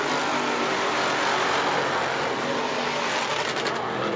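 Several dirt-track modified race car engines running hard as the cars pass the grandstand, a steady loud engine noise without a break.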